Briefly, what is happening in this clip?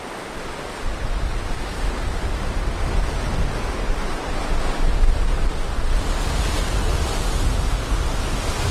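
Large waves breaking and surging against a rocky shoreline, a steady rushing wash of surf, with wind rumbling on the microphone.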